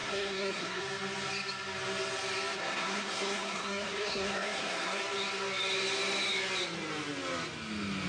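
BMW M3 E46's straight-six engine held at high, steady revs while the rear tyres spin and squeal in a smoky drift and burnout. Near the end the revs fall away in a long downward glide.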